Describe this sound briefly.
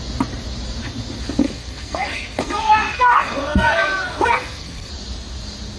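Doubles tennis rallies.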